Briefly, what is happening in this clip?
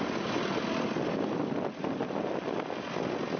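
Leyland 154 tractor engine running steadily under load while pulling a mounted plough through wet soil.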